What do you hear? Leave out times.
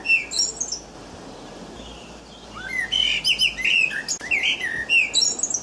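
Small songbird chirping.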